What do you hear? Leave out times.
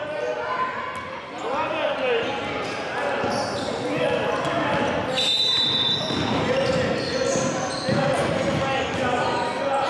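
Basketball game in a large gym: a basketball bouncing on the hardwood court among the shouts and chatter of players and coaches.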